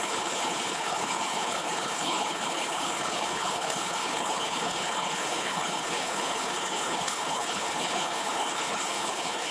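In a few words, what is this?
gas torch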